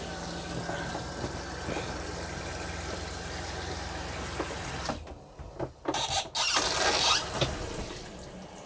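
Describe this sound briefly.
RV shower hose and faucet running antifreeze into the shower pan as the shower line is winterized: a few handling knocks.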